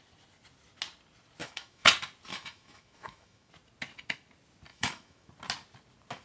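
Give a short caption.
Plastic DVD cases being handled: irregular sharp clicks and taps as they are picked up, knocked together and set down.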